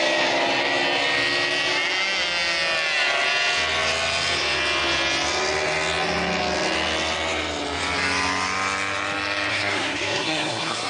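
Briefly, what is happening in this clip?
Several motorcycle engines revving at once, their pitches rising and falling and overlapping, over a steady low engine drone.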